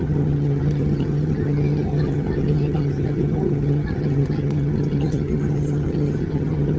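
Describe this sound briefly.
Steady low rumble and hum inside the cabin of a Boeing 787-9 airliner taxiing on the ground, engines at idle.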